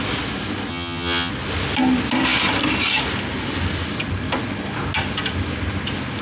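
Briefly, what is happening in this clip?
A ladle stirring a pot of bone-broth soup.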